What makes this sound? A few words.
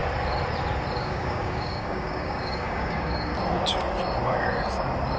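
cricket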